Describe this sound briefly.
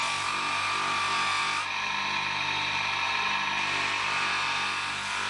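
Electric bench polisher running steadily with a cloth buffing wheel, with a steady low motor hum.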